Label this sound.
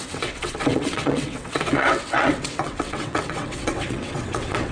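machine parts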